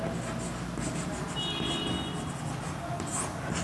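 Chalk writing on a chalkboard: faint scratching and light tapping as a word is written out.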